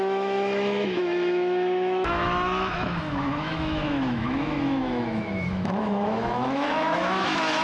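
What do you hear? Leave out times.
Rally car engines at full throttle, revving up through the gears.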